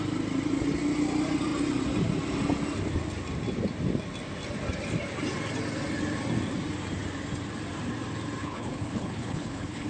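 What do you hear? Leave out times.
Traffic noise heard from a moving vehicle on a road: a steady engine hum with road rumble and passing auto-rickshaws.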